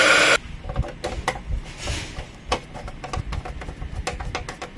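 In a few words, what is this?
heat gun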